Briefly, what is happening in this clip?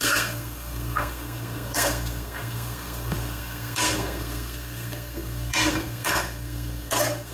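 Metal serving spoon scraping and clanking against an aluminum wok as chunks of marinated pork are stirred.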